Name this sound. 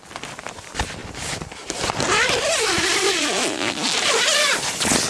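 zipper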